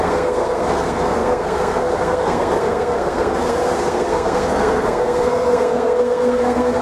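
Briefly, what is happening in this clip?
Škoda 14 Tr trolleybus heard from inside while it runs: a steady rumble of the moving vehicle with the whine of its electric drive.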